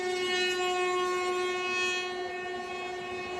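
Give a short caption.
WAP7 electric locomotive's horn sounding as the train passes at speed.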